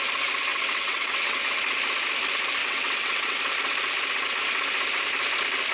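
Tractor engine running steadily, with its PTO shaft turning a belt-and-pulley driven spray pump.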